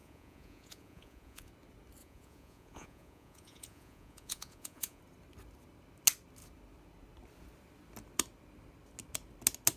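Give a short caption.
Beyblade Burst spinning top being assembled by hand: scattered sharp plastic-and-metal clicks as the layer, disc and driver are handled and twisted to lock together.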